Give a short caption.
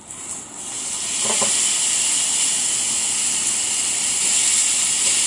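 Raw steak sizzling in a hot frying pan on a propane camp stove.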